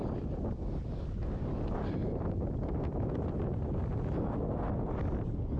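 Wind buffeting the camera's microphone: a loud, steady low rumble.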